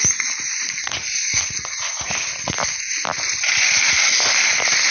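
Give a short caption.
Rustling and crackling of dry banana leaves and grass as someone moves through a banana plantation, with many short clicks.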